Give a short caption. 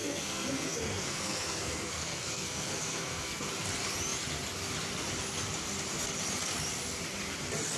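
1:24 scale slot cars lapping the track: a steady high hiss of their small electric motors.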